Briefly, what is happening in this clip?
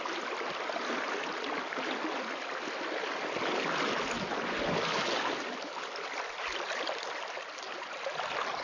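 Fast river riffle water rushing steadily.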